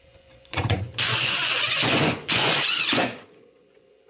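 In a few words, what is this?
cordless drill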